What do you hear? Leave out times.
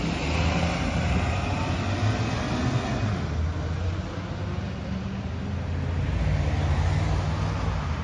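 Diesel engine of a 2020 Blue Bird Vision school bus, a 6.7-litre Cummins, pulling away and driving close past.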